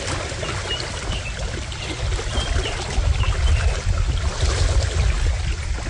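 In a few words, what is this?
lake waves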